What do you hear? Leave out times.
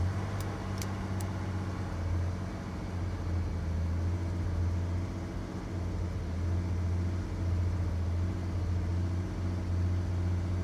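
Helicopter engine starting and running up: it comes in suddenly with a few clicks, settles into a steady low drone.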